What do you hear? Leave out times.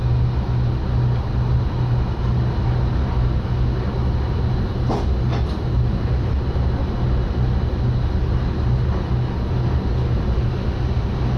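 Inside the driver's cab of an NS SGM Sprinter electric multiple unit running on the line: a steady low rumble and hum.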